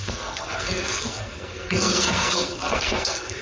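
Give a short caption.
Wooden spoon stirring and scraping thick rice and steak around a skillet, with irregular scrapes and a few short knocks against the pan.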